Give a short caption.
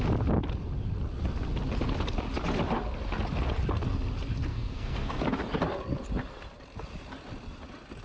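Wind buffeting the camera microphone over the sound of a mountain bike's tyres running fast on a dry dirt trail, with rattles and knocks from the bike over bumps.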